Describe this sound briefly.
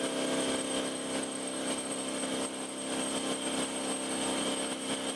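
Small bench lathe running a face mill at 1900 RPM, cutting across a cast aluminium U-section.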